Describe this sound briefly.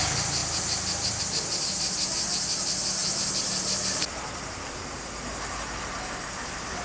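Town street sound: a car engine running in a low steady hum.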